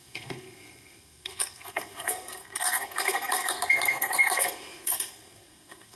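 Small hard items being handled on a workbench: a run of light clicks and clatters that thickens in the middle and ends with one sharper click.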